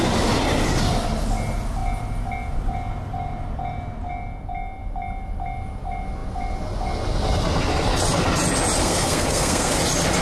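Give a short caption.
An electric express train clatters over the level crossing.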